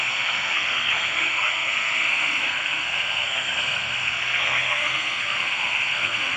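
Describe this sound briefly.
FM radio static from a Tecsun PL-310ET portable receiver tuned to 91.5 MHz: a steady hiss with a weak broadcast voice buried under it, the sign of a distant station received only by tropospheric ducting.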